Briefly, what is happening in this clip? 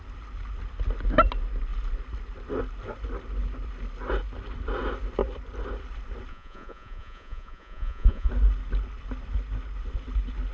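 Hull and outriggers of a Hobie Tandem Island sailing kayak cutting through choppy water under sail: a steady rush of wind on the microphone with irregular splashes and slaps of water against the hulls.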